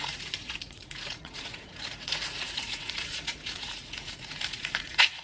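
Dry, papery garlic skins crinkling and crackling as a head of garlic is broken apart and peeled by hand, with one sharp click near the end.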